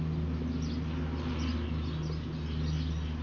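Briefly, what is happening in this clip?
Small birds chirping many times over a steady low mechanical hum.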